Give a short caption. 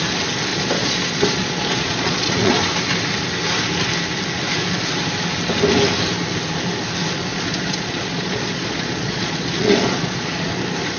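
Crumbled urad dal fritter and cotton milk plant leaves sizzling as they are stir-fried in a stainless steel pan, with a wooden spatula scraping the pan.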